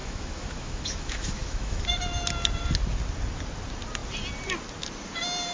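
A cat meowing twice, each call a level, steady note lasting about half a second to a second, with scattered light clicks in between and a low background rumble.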